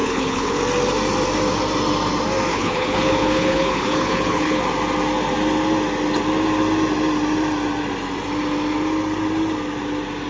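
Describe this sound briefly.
Kubota tractor's diesel engine running steadily under load as it pulls a disc plough through the field.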